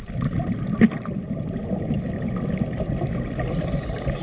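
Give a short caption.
Steady low rumbling water noise heard by a camera underwater.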